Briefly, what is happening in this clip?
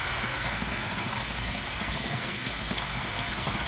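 Water running steadily from the faucet through a hose into the wash tub of a mini twin-tub washing machine, filling it.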